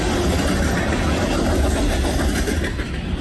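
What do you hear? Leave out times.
Freight train's tank cars rolling past close by, the wheels clattering over the rail joints in a steady rumble.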